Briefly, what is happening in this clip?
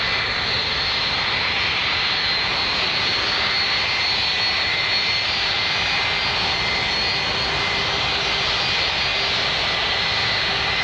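A Boeing 757-200's two turbofan engines at low taxi thrust as the airliner taxis close by. It is a steady jet whine, with a few held high tones over a rush of air, and the power stays level throughout.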